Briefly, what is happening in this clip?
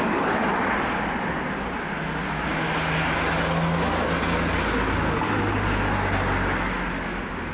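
Town street traffic: cars passing on the road alongside.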